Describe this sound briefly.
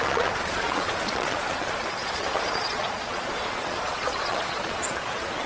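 Mountain stream running, a continuous rushing of water that swells and eases in slow waves.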